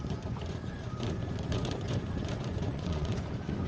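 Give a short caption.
Vehicle driving over a rough, stony dirt road: a steady low engine and road rumble with frequent short clicks and rattles from the bumps.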